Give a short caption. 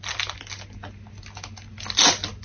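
Plastic card packaging crinkling as a trading card is taken out of it.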